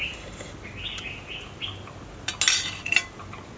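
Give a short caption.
Metal spoon and ladle clinking against a ceramic soup bowl, several separate sharp clinks.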